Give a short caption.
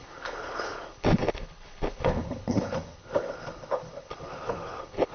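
Knocks and scraping as a metal breaker box is handled against an OSB-sheathed stud wall.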